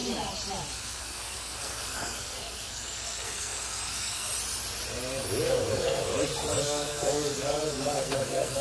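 Radio-controlled late model race cars running laps on a dirt oval, their motors making a high whine that rises and falls as they pass. Voices talk over it from about halfway through.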